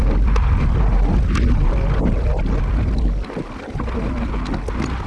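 Portable bandsaw mill (Norwood Lumberlite ML26) running at close range: a low engine rumble with scattered knocks and rattles. The sound dips sharply a little past halfway, then comes back a little quieter and steadier.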